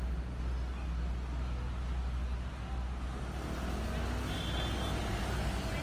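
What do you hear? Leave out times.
Traffic on a busy city street: cars and a taxi passing and pulling away from the lights, over a steady low rumble.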